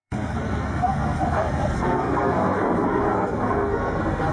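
After a moment's silence, heavy diesel truck engines running steadily as a recovery truck pulls a stuck tractor unit on a tow chain.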